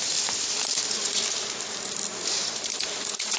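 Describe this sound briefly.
Dwarf honeybees (Apis florea) buzzing in a steady hum around their comb as it is cut free, with several sharp clicks and snaps.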